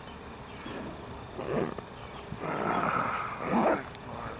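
Dog growling for about a second and a half, loudest near its end, after a shorter sound a second earlier.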